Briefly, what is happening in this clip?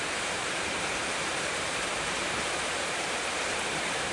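Heavy rain pouring down steadily onto a waterlogged artificial-turf pitch, a dense, even hiss that does not let up.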